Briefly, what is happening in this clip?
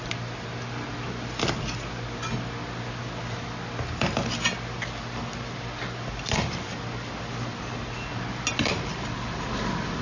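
A cleaver knocking on a plastic cutting board while garlic cloves are crushed under the flat of the blade and chopped.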